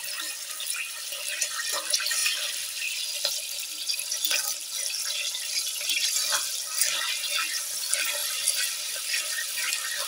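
Coconut cream boiling in a steel saucepan, sizzling with a steady hiss and many small crackles and pops as its water cooks off: the stage in rendering coconut oil before the crackling dies down and only oil is left.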